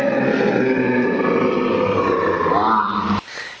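A man's drawn-out, wavering wordless vocal noise, held for about three seconds and cut off abruptly.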